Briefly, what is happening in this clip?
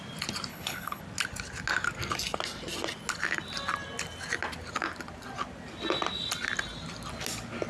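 Person biting and chewing shards of a fired red-clay surai pot coated with red clay paste, close to the microphone: many sharp, irregular crunches.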